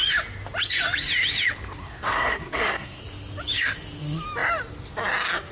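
Baby macaque crying: a string of high, wavering screams that rise and fall, several in quick succession. A steady high buzz sounds for about a second and a half in the middle.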